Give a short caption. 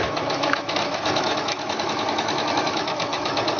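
Electric domestic sewing machine stitching a straight seam through cotton fabric.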